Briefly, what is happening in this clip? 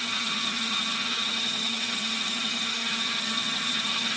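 Handheld rotary tool with a small burr bit running at a steady high speed, a constant motor whine with grinding noise as it cuts side scoops into a diecast metal car body.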